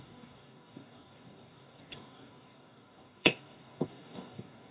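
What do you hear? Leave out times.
A shrink-wrapped cardboard card box being handled on a table: scattered knocks and taps, short rustling scrapes and crinkles of the plastic wrap as it is turned over.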